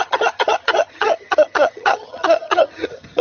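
A man laughing hard in rapid 'ha-ha' bursts, about four to five a second, ending in a longer falling cry near the end.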